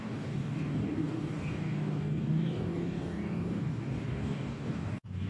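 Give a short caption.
Steady engine noise like road traffic, with a low motor hum that rises and falls in pitch.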